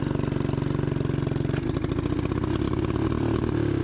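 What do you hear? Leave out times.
Shineray 250cc STXE motorcycle's single-cylinder engine running, the revs rising and falling under the throttle.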